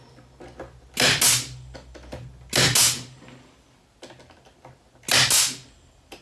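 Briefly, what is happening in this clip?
Brad nailer firing 2-inch wire brads into wood.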